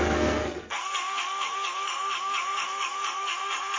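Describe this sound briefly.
John Deere compact tractor's diesel engine running steadily under load while pulling a rotary hay rake at low speed.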